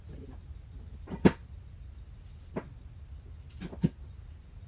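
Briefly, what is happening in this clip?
Dining chair parts being handled and fitted during assembly: a handful of sharp knocks and clicks.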